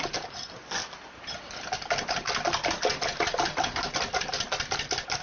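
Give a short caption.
Wire whisk beating eight raw eggs in a mixing bowl: fast, rhythmic clicking of the whisk against the bowl.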